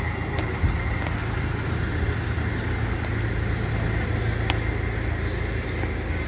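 A motor vehicle engine idling, a steady low rumble, with a few faint clicks over it.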